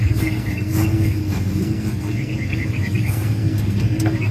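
Small birds chirping in quick series over a steady low engine-like hum. A few light knocks near the end.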